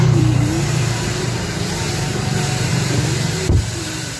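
Scraping and rubbing in an open chest freezer while ice cream or falooda is taken out, then the freezer lid shuts with a single sharp thump near the end, over a steady background hiss and hum.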